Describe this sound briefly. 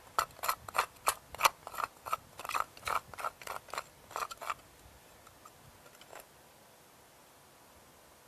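Metal hand tools digging a small hole in compacted gravelly soil.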